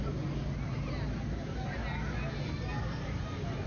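Outdoor crowd chatter, with scattered voices, over a steady low mechanical hum.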